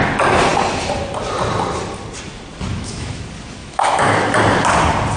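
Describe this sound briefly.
Table tennis rallies: a celluloid ball clicking back and forth off rubber bats and the tabletop, echoing in a sports hall. There are two runs of quick hits.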